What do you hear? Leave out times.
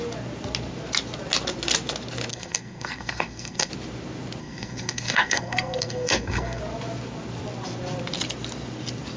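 Trading cards and card packs being handled on a table: quiet.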